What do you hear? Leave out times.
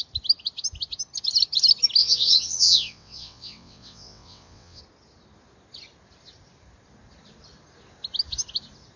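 European goldfinch singing: bouts of rapid, high twittering notes and trills.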